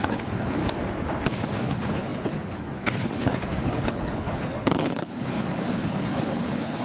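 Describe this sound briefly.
Aerial fireworks display.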